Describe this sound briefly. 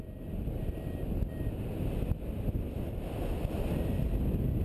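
Airflow of a paraglider in flight buffeting the microphone.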